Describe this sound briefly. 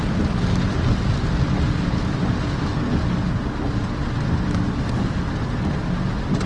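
A car driving on a wet road, heard from inside the cabin: steady tyre hiss and road rumble over a low engine hum.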